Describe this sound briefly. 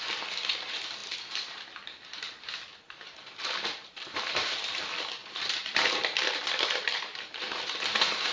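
Sheets of baking paper crinkling and rustling in the hands as a crêpe roll is rolled up and wrapped in them, loudening and easing off in uneven spells.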